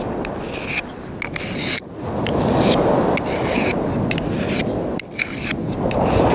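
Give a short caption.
A serrated knife sawing and scraping through bait on a beach stone, giving many short scrapes and sharp ticks of the blade against the rock.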